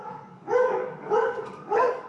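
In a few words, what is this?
dog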